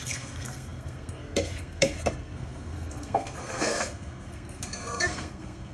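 Stock poured from a plastic bowl into a steel pot of curry, then a spoon stirring the curry and clinking against the pot's side several times.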